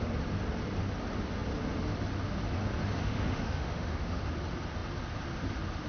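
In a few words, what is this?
steam locomotive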